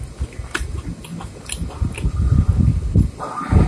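A person chewing a chocolate chip cookie close to the microphone, in a run of repeated chews through the middle. A single sharp click near the end.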